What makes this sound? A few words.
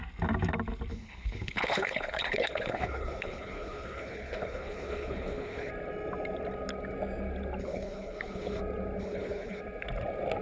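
underwater camera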